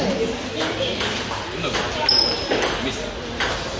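Table tennis ball clicking off bats and the table as a point is played, over voices talking in the hall.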